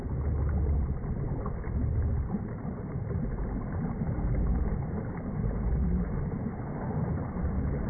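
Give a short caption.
Small waves lapping and washing over a sandy shoreline in shallow water, with irregular low thumps of water close to the microphone.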